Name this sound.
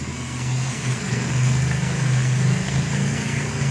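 frying food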